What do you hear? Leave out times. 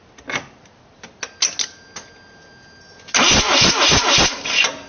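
After a few faint clicks.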